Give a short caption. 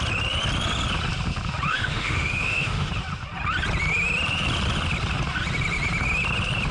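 Arrma Granite 4X4 RC truck's electric motor whining as the throttle is punched and released over and over, each burst a high whine rising in pitch, over a steady low rumble. Heard from a camera mounted on the truck itself.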